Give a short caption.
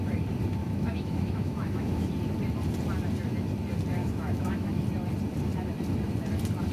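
Airbus A380-800 cabin noise in the climb: a steady rumble of engines and airflow.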